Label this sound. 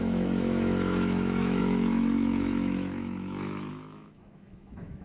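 vehicle engine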